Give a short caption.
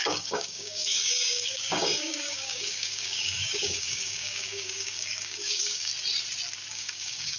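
Besan-battered potato slices sizzling as they shallow-fry on a flat griddle pan, with a metal spatula scraping across the pan several times as the slices are turned.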